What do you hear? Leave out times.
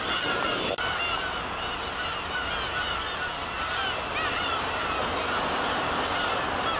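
A colony of black-tailed gulls calling: many short, cat-like cries overlapping.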